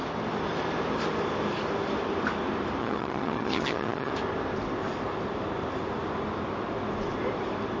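A steady mechanical running noise with a low hum, like an engine or machine running nearby, with a few faint clicks.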